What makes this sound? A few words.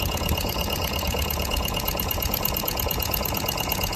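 model steam engine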